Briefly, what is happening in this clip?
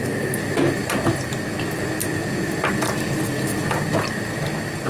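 Soaked almonds being popped out of their skins by hand, with small wet squishes and a scattering of light clicks as the peeled nuts are set down on a plate, about half a dozen at irregular intervals.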